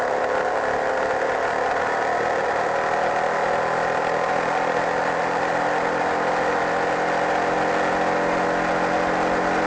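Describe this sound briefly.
Open-wheel racing car's engine heard onboard at speed.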